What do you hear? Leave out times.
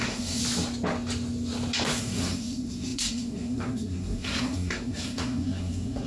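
Paper handled and turned over, with scattered light knocks and taps on a wooden table, over a steady low hum.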